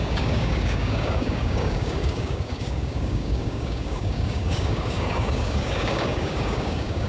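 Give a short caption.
Double-stack container freight train rolling steadily past: a continuous low rumble of steel wheels on rail from the well cars.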